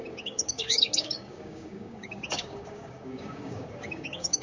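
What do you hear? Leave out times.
European goldfinch singing: quick chirps and twittering notes.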